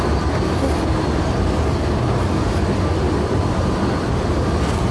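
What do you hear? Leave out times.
Steady low rumble of city street noise with no clear single event, a few faint clicks here and there.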